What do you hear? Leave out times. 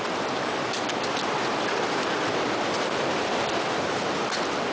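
Footsteps on dry leaves and twigs on a forest trail, with a few sharp snaps and crackles.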